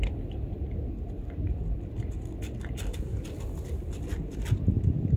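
Cat crunching dry kibble: irregular crisp clicks of chewing over a steady low rumble, with a louder low rumble near the end.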